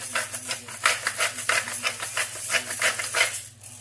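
Hand-twisted pepper grinder grinding peppercorns: a quick, even run of crunching clicks, about five a second, that stops shortly before the end.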